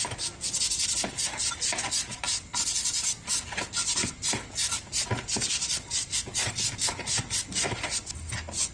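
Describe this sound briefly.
A stiff brush scrubbing an electric chainsaw's motor armature and cooling fan in a basin of cleaning liquid.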